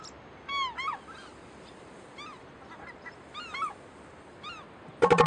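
Gulls calling in short repeated cries, then near the end a bull northern elephant seal's loud threat call: a rapid train of deep, throbbing pulses, strong enough to be felt in the lungs.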